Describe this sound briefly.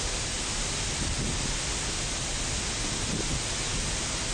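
Steady rushing roar of a waterfall's falling water, an even hiss with a few faint low rumbles under it.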